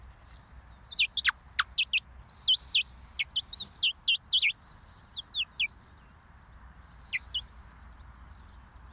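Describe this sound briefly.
Common linnets calling.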